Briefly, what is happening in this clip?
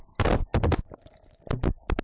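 Garden-hose spray hitting a Reolink Argus 2 camera and the siding around it: a steady hiss of water.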